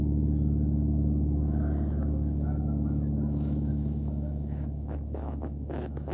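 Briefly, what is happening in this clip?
A steady low mechanical hum, like a running motor, fading slowly.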